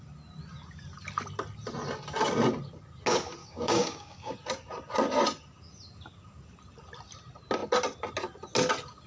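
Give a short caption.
Irregular splashes and sloshes in shallow muddy pond water, coming in short sharp clusters with quiet gaps, as a man works in the water with basins and a long pole.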